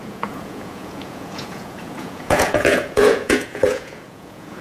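A spoon scooping food and knocking against a bowl and a ceramic serving plate: a cluster of about six sharp clacks between about two and a half and four seconds in, after a few seconds of faint handling sounds.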